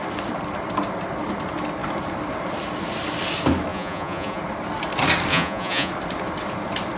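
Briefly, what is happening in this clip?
A wooden subwoofer cabinet being shifted.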